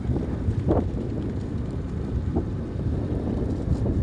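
Wind rushing over the microphone above a steady low rumble, as from a moving vehicle.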